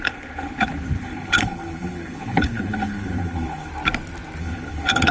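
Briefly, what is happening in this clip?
Underwater sound at a baited bottom-fishing rig.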